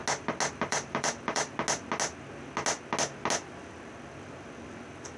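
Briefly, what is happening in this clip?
Quick sharp taps on a container of Woodland Scenics gold turf, shaking the flock out onto the glued base.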